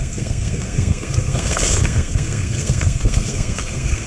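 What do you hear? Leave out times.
Giant Anthem mountain bike ridden along a rough trail: tyres rolling over the ground, with scattered knocks and rattles from the bike.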